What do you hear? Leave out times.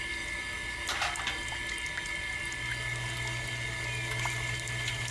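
Liquid trickling from a spout into a small plastic bucket, over the steady hum of the small electric motor that drives the miniature juicer's rollers.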